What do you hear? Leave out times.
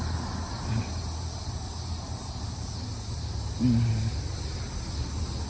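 Steady low drone of a distant MARC MP36PH-3C diesel locomotive, its 16-cylinder EMD 645 engine working under power as the train approaches, with insects chirring.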